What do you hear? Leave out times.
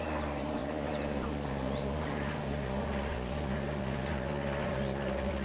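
A steady low machine hum with a thin steady whine over it, and scattered short bird chirps.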